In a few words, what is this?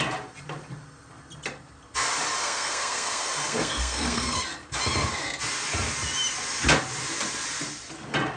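bead breaker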